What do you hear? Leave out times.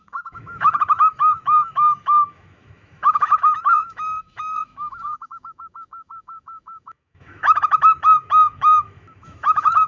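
Zebra dove calling.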